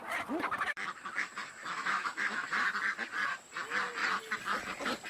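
A flock of white domestic ducks quacking, many short calls overlapping at once, with a brief break about half a second in.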